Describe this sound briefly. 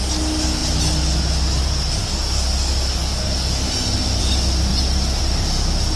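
A steady, high-pitched insect chorus over a constant low hum.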